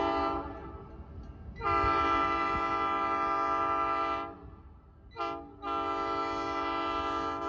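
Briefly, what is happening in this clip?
Air horn of Hobo Railroad diesel locomotive 958 as it approaches, sounding for the road crossing: four long blasts with a brief toot just before the last. The later blasts are louder as the train nears, over a low rumble.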